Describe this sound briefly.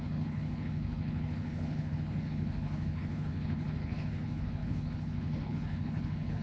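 An engine running steadily at constant speed, a low, even drone.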